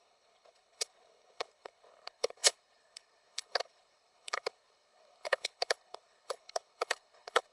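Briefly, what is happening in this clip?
Typing on a computer keyboard: irregular keystroke clicks in quick runs, broken by short pauses.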